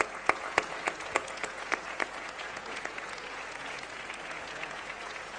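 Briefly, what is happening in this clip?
A theatre audience applauding.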